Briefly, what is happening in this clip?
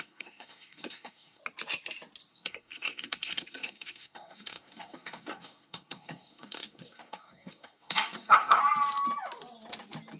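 Irregular metallic clicks, taps and clinks of hand tools and parts being fitted to a motorcycle engine's cylinder head and valve gear.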